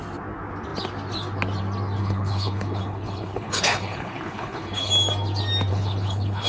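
Birds chirping over a steady low hum, with a short rattle of a metal gate's latch about four seconds in.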